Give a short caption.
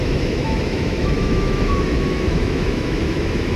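Loud, steady rush of a waterfall and rapids: white water pouring over and between large rocks.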